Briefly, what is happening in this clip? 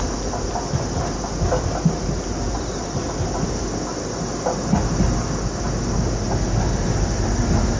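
Steady high-pitched insect chorus.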